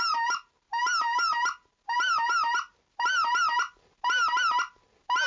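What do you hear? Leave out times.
Short-reed goose call blown to imitate white-fronted geese.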